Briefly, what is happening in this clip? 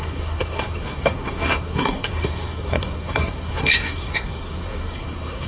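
Scattered clinks and knocks of engine-kit parts and their boxes being handled and set down.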